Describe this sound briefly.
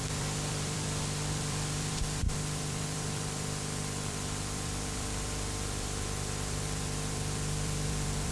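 Steady electrical hum with faint hiss from the blank end of a videotape being played back.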